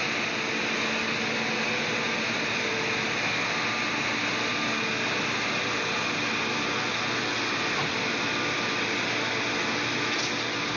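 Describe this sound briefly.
Dual-fuel bogie hearth forging furnace firing, heard as a steady, loud drone with a few faint hums through it.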